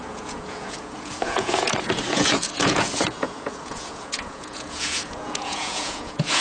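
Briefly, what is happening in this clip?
A hand rubbing and handling the black covering of an HMV Model 102 portable gramophone's case, in irregular swishing strokes.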